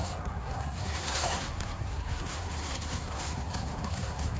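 Thin plastic bag crinkling and rustling as hands dig through loose soil in it, over a low steady rumble.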